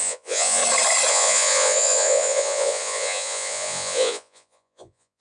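Cordless drill boring out a hole in a steel chainsaw guide bar to enlarge it to 8 mm. The drill runs, stops for a moment just under half a second in, runs again until almost four and a half seconds in, then gives a few short blips before falling quiet.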